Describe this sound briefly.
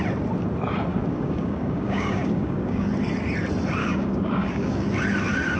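Fishing reel whirring in short runs that rise and fall in pitch, about ten of them at uneven intervals, while a hooked fish pulls on the bent rod. Wind and water noise run underneath.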